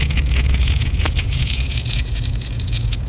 Sound effects > Objects / House appliances
moving nuts and bolts in hand
Shaking and rattling a bunch of nuts and bolts in a single hand. Recorded with Zoom H2.
screw, rattle, nut